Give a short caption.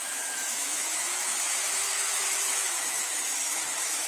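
Electric diamond core drill on a wall-mounted stand, running with its core bit cutting into concrete.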